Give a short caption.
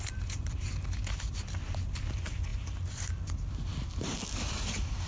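Small irregular clicks and scrapes of a plastic key being worked in the keyway of a Master puck lock, over a steady low rumble.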